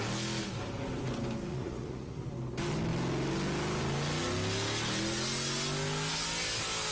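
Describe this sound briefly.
Pickup truck engine under hard acceleration, heard from inside the cab.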